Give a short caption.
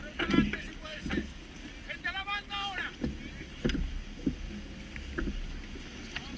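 Ambience of a sailing yacht under way: a steady rush of wind and water with scattered knocks and clicks from rigging and deck gear, and voices.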